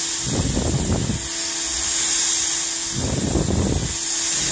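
Mist coolant spraying with a steady hiss over the faint steady hum of a high-speed CNC milling spindle. A small end mill cutting aluminium comes in twice as rougher swells about a second long, once near the start and once past the middle.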